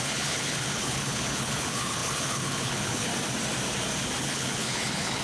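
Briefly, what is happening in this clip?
Steady machinery noise of a robotic palletizing cell, with the industrial robot arm and roller conveyor running: a constant low hum under an even hiss, with no pauses.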